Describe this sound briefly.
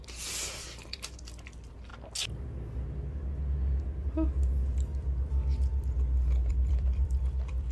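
Close-miked eating of spaghetti in tomato sauce: noodles slurped in, with wet chewing and short sharp clicks.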